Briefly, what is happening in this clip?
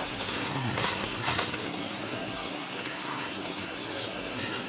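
Scattered soft crunches and crackles of fluffy freezer frost as a frost disk is handled, over a steady hiss.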